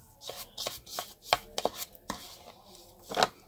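A quick, irregular run of sharp taps and knocks from handling hair-dye tools: the applicator and comb being knocked and set down, with the plastic glove rustling. The knocks start about half a second in, and the loudest come near the middle and near the end.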